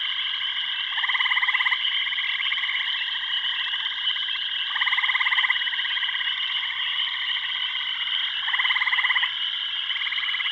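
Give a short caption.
Frog chorus: a steady high trilling throughout.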